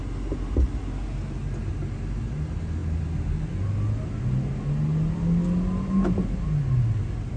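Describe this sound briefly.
Subaru Sambar kei truck's small engine accelerating.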